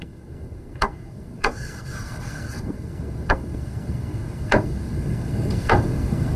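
Taps on an interactive whiteboard's touchscreen, about eight single sharp knocks at irregular spacing, with a faint brief rubbing about one and a half seconds in.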